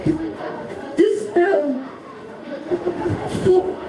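Speech only: people talking, with background chatter.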